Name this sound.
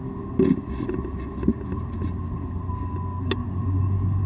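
click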